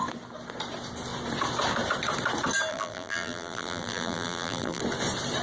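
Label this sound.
puppy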